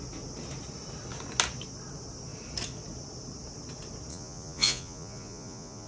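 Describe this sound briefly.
Colored pencils being handled on a wooden desk.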